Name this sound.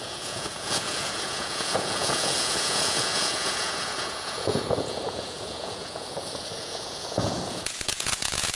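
firework fountain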